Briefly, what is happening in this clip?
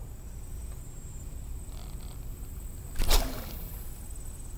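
A cast with a spinning rod and Shimano Sahara 2500 spinning reel.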